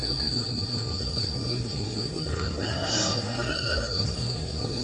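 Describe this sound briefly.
Rural morning ambience: a steady pulsing insect trill.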